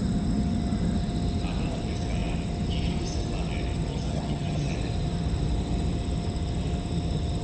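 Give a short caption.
Insects trilling steadily in several pitches, with a faint low rumble from the approaching train.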